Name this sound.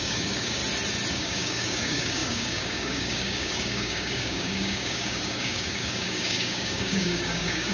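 faucet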